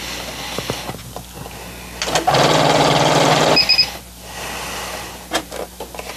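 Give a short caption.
Singer Heavy Duty 6800C sewing machine stitching slowly through thick layers of leather with its standard needle, its motor humming under regular needle clicks.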